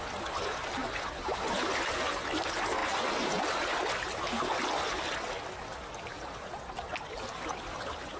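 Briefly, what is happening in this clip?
Calm sea water lapping gently, a soft splashing wash that swells and fades several times.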